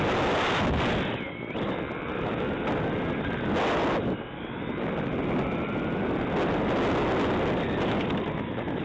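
On-board sound of a Tamiya TT-01 radio-controlled car driving fast over rough asphalt: a loud, distorted rush of wind on the microphone and tyre noise, with the electric motor's whine rising and falling as the car speeds up and slows. It drops away briefly twice, about a second in and again near the middle.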